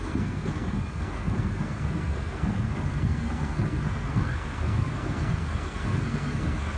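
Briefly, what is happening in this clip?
Diesel engine of a Case IH 125 tractor running at low speed as it drives past close by, a steady low rumble.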